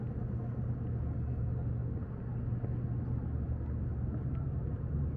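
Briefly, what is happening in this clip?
Steady low rumble of background noise.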